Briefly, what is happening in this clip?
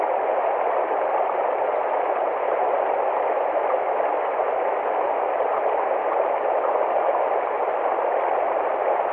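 Shallow creek running over rocks and around ice: a steady, even rush and burble of flowing water.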